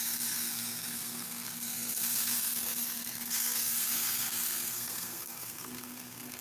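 Whole trout sizzling on a hot grill grate: a steady hiss that swells twice near the middle and fades toward the end.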